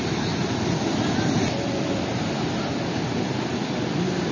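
Steady rushing noise of strong ocean surf breaking on a sandy beach, with wind buffeting the microphone.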